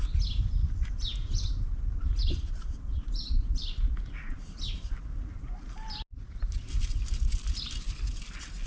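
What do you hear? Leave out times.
Small birds chirping over and over in the background, with soft clicks and taps as slices of eggplant and zucchini are laid by hand into a metal pot, over a low rumble.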